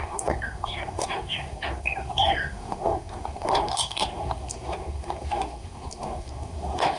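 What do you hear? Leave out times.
Beagle gnawing a chew bone: irregular crunching and cracking from its teeth on the bone.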